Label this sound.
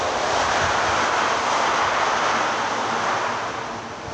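rushing noise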